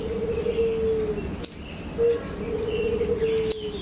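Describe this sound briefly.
A bird calling steadily.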